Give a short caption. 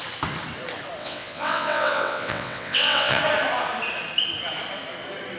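Basketball bounced on a hardwood gym floor, mixed with players' voices and short high squeaks.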